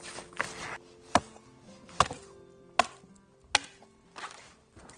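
Hand hatchet chopping into a slender tree trunk: a steady series of sharp, separate chops, about one every second.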